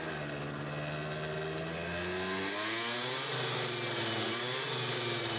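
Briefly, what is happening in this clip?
Derbi Atlantis 50 scooter's 50cc two-stroke engine, hot and on its standard exhaust. It gives a few quick blips.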